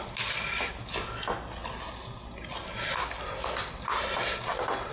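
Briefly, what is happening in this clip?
Metal spoon clinking and scraping against a ttukbaegi earthenware pot as steamed egg is scooped out: a scatter of light clicks and knocks.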